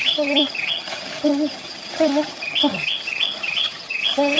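Wild birds calling in the forest: a short, low hooting call repeated about once a second, over runs of quick, high, hooked chirps at about four a second.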